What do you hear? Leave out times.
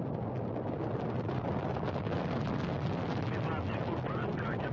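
Soyuz rocket's first stage, its four strap-on boosters and single core engine firing during the climb just after liftoff.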